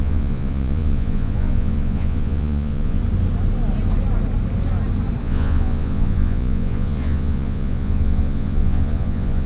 八斗子漁港, Keelung City - In the fishing port
Traffic Sound, In the fishing port